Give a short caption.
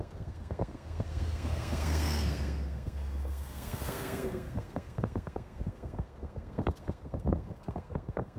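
Car driving on a rough dirt road, with a constant stream of knocks, rattles and wind buffeting on the microphone.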